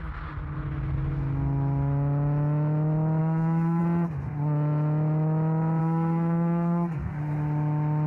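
Millington Diamond 2.7 four-cylinder engine of an MST Mk2 Escort accelerating hard, its note climbing steadily through each gear. The pitch drops quickly at two sequential-gearbox upshifts, about four seconds in and again near the end.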